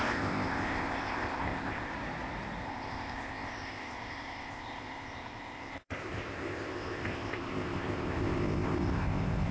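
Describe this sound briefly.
Street traffic going past, a steady rushing noise that swells and fades and stops and starts suddenly several times.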